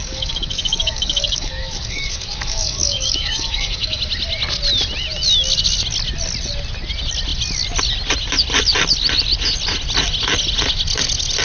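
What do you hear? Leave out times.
Several birds singing together in a dawn chorus of chirps and rapid trills over a low steady rumble.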